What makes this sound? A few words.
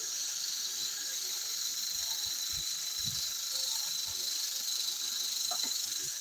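background noise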